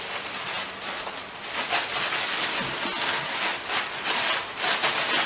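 Clear plastic bag rustling and crinkling in irregular bursts as it is handled and pulled off an item.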